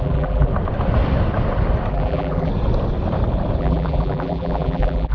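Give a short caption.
Wind rushing and buffeting over the microphone of a handlebar-mounted action camera on a moving bicycle, mixed with the steady hum of the tyres on the path.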